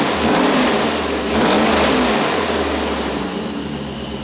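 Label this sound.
truck engine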